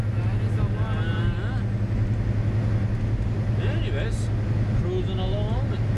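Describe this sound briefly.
Semi truck's diesel engine droning steadily at highway cruising speed, heard from inside the cab over road noise. Faint voices come and go over the drone.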